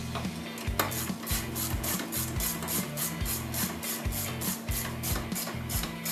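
Hand ratchet driving a 12 mm socket, its pawl clicking in short bursts about three times a second as the jet pump nozzle bolts are run down and tightened. The clicking starts about a second in.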